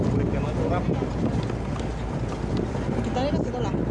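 Vehicle driving along a loose gravel road: a steady rumble of engine and tyres with scattered small knocks, and wind buffeting the microphone held out of the window.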